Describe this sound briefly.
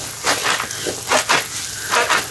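Wet sponges soaked with pine cleaner being squeezed: quiet, irregular squishes and small clicks from the suds.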